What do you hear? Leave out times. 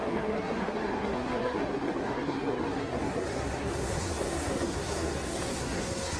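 Norfolk Southern mixed freight train rolling past close by.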